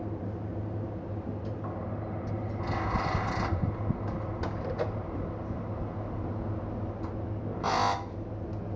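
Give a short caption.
Steady low machine hum.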